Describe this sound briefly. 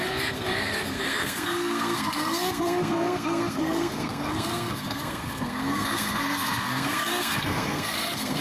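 Tuned 700 hp Nissan Skyline R32 GT-R engine revving hard, its pitch rising and falling again and again as the car drifts, with tyres skidding on wet tarmac.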